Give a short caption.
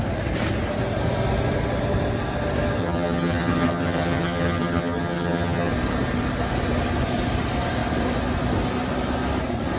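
Dirt bike engine running steadily at speed, with wind rumbling heavily on the microphone.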